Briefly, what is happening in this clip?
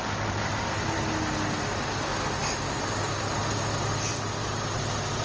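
Diesel engines of a column of heavy trucks rolling slowly past at low revs, a steady low hum with no rise or fall.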